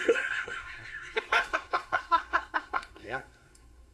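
A man laughing: a breathy giggle, then a long run of even 'ha-ha' pulses, about five a second, that dies away near the end.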